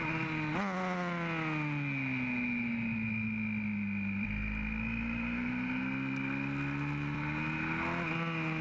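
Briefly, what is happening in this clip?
YCF 125cc four-stroke single-cylinder pit bike engine heard from on board, running hard around a circuit. Its pitch swings up and down over and over as the rider accelerates out of corners and rolls off into them.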